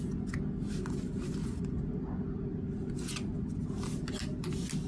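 Baseball trading cards flipped through one at a time by hand, each card sliding off the stack with a short crisp flick, several in quick succession near the end, over a steady low hum.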